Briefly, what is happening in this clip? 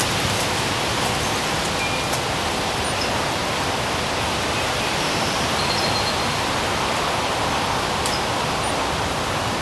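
Wind blowing through a leafy tree, a steady rustling hiss that hardly varies.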